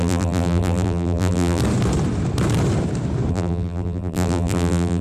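Fireworks display: aerial shells bursting overhead in quick succession, a string of booms about a second apart over a continuous low rumble.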